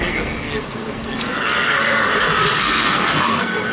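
A horse whinnying once: a single call of about two seconds that starts a little over a second in and is the loudest sound present.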